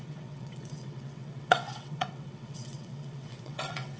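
A spoon clinking against a metal serving platter while rice, lentils and fried onions are stirred together: a few scattered clinks, the sharpest about one and a half seconds in, over a steady low hum.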